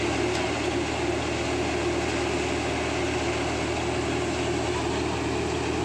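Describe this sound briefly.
Tractor-driven paddy thresher running steadily while threshing paddy, the tractor's engine hum and the thresher's drum together as one even, unbroken machine sound.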